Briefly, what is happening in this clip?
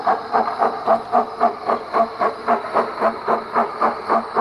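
Wheeltappers DCC sound decoder in a Bachmann 9F model, playing steam exhaust beats through a megabass speaker in the tender.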